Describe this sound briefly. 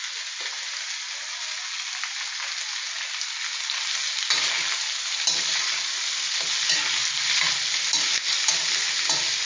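Chopped roast pork (lechon) frying in hot oil with browned garlic in a metal wok, sizzling steadily while a metal spatula stirs it. Frequent sharp clinks and scrapes of the spatula on the wok.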